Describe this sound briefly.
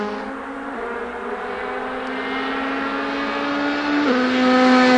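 Honda Civic Type-R TC1 touring cars' 1.6-litre turbocharged four-cylinder engines running at high revs. The pitch steps down sharply now and then as the cars change gear.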